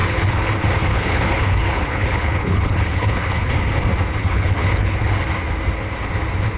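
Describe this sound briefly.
Motorcycle engine running steadily at cruising speed with wind rushing over the on-bike camera, a constant low rumble throughout.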